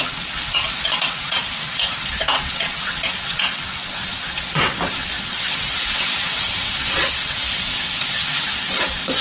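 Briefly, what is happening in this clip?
Curry powder and garam masala frying in oil in a pan, a steady sizzle.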